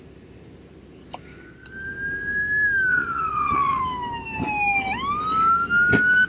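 Police patrol boat siren wailing: one slow sweep that slides down in pitch and then climbs quickly back up before stopping, with a few sharp knocks along the way.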